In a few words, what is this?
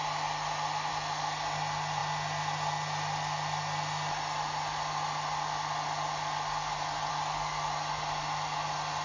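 hair dryer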